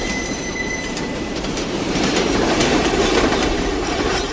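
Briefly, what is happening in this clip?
Subway train running into a station and rushing past close by, its wheels rumbling and clattering on the rails.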